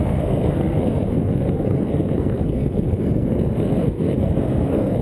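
Steady low rumble of wind buffeting an action camera's microphone as a sit-skier glides down a groomed piste.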